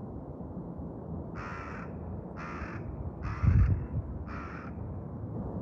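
A crow cawing four times, about one harsh caw a second. A low thump comes near the third caw.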